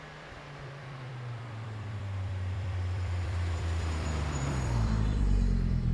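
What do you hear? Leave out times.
Volvo 850 T-5R's turbocharged inline five-cylinder through a 3-inch catless exhaust, fading as the car pulls away down the road.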